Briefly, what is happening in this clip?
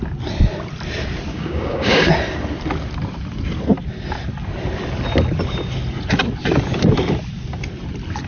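Plastic sit-on-top kayak moving through calm water: water swishing and lapping against the hull, with scattered sharp knocks and clunks of gear against the plastic.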